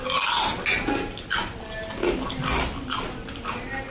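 Close-miked eating sounds: a person chewing and biting food, in a series of short bursts with the loudest about half a second in.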